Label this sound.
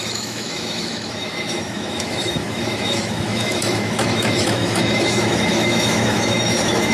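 angle grinder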